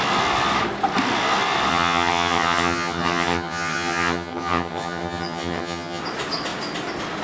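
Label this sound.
sewing machine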